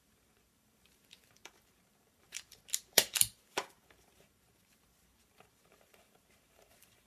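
DANIU self-adjusting automatic wire stripper snapping through its stroke on a cable: a couple of faint clicks, then a quick run of sharp clacks about two and a half seconds in as the jaws grip, pull off the insulation and spring open.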